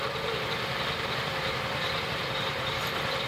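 Super Stock/Pro Stock pulling tractor's diesel engine idling steadily with a low rumble after its pull.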